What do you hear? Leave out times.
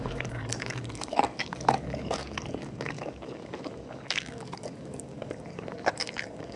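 Close-miked eating: wet chewing and crunching of chicken feet in chili dip.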